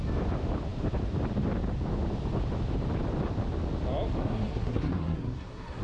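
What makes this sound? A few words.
wind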